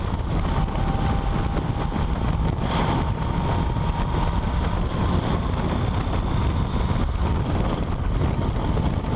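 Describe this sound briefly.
BMW K75RT motorcycle's three-cylinder engine pulling hard under acceleration.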